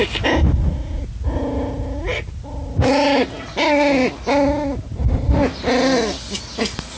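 Border collie puppies play-fighting, with a run of about five short whining yelps, each rising and then falling in pitch, and a few low thumps.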